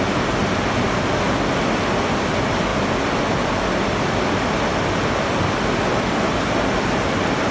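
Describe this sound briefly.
Heavy tropical downpour: rain falling steadily as a dense, even hiss.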